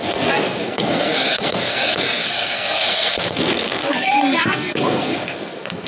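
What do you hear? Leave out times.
Firecrackers going off around a town at night: a run of sharp cracks and pops.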